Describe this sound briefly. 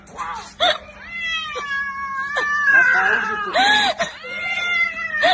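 A cat with its head stuck between metal fence railings, yowling and meowing in distress: a few short meows.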